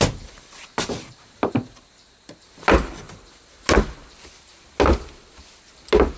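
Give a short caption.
Footsteps on a wooden floor, each step a sharp knock.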